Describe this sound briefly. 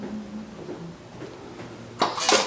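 Logical Machines S-4 automatic weigh-filler running: its feed pan hums low in on-off stretches as it meters seed into the weigh hopper, and several times the hopper dumps a 1 g charge of seed that clatters into a stainless steel bowl.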